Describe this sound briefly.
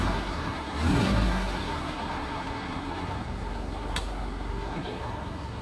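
Classic Fiat 500's small air-cooled two-cylinder engine, just started, running steadily as the car is driven slowly around a paved yard, with a few short louder sounds on top.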